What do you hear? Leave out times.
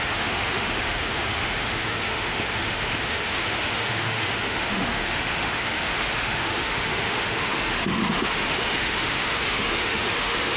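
Steady rush of water pouring and splashing into a shallow tank crowded with catfish fry, with a few brief splashes or knocks.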